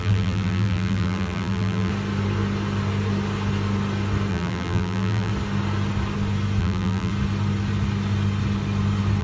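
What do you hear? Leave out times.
Hoover 8 kg front-loading washing machine's drum and motor running with a steady hum, turning a badly unbalanced load on a cotton 90 °C cycle's spin.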